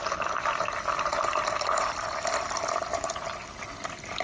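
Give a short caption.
Ice-cold water poured slowly from a glass measuring jug onto coffee grounds in a Bodum iced coffee maker's glass carafe.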